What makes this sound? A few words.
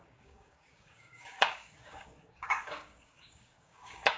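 knife chopping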